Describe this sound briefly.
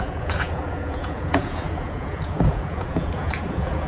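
Close-up chewing and lip-smacking of people eating rice and chicken heads and feet by hand: scattered short wet clicks and smacks over a steady low background rumble.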